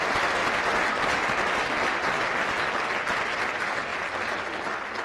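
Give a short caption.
An audience applauding in an auditorium.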